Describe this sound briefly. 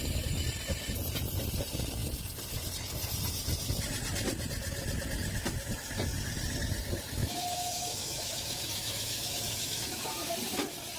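A lathe spinning a metal kadhai while a hand-held cutting tool scrapes and shaves its surface: a steady motor run with a rasping scrape over it. The scraping changes character several times.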